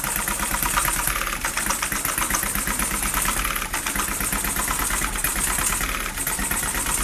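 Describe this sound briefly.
Home-built model stationary engine running steadily on its first test run, with a rapid, even beat of firing strokes that swells gently in loudness.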